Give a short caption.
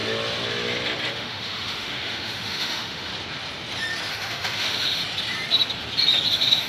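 Empty bauxite train's steel gondola wagons rolling past on the rails: a steady rumble and rattle with sharp clacks from the wheels.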